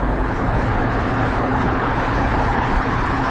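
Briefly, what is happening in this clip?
Steady rush of wind and road noise on a body-mounted action camera's microphone while riding an electric bike through city traffic.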